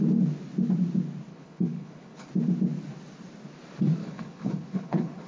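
Wooden walking sticks knocking and clattering against one another as one is set back into a rack of sticks: a series of dull knocks, with two sharper clacks about four and five seconds in.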